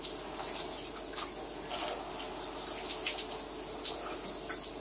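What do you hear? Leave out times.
Shower running: a steady spray of water with irregular splashes and drips.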